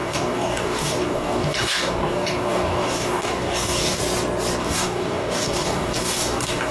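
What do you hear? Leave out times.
Scattered knocks, clicks and scrapes of a utility knife and steel ruler being handled on a twin-wall polycarbonate sheet, over a steady low hum.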